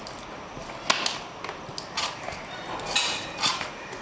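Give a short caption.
Irregular clicks and crackles of a plastic bottle being squeezed, with a few short hissing spurts as soapy water is squirted onto a tubeless tyre to find a puncture.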